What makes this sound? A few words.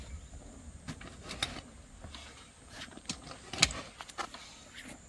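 handling noise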